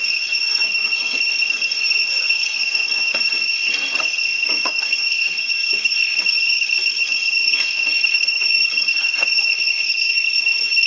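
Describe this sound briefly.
A steady high-pitched drone runs throughout, with scattered light knocks and scuffs from monkeys scrambling about on a wooden roof.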